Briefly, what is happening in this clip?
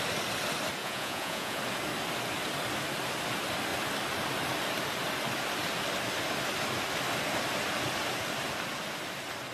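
Small waterfall pouring down a rock face into its plunge pool: a steady, even rush of falling and splashing water, its tone shifting slightly a few times.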